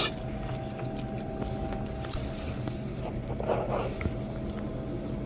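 Small bell on a dangling cat wand toy jingling and ticking lightly as a kitten bats at it, with one sharp click about two seconds in.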